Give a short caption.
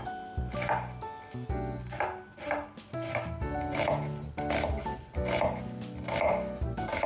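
Chef's knife chopping cabbage on a wooden cutting board.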